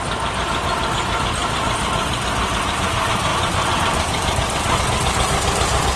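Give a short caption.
Antique farm tractor engines running as the tractors drive past one after another.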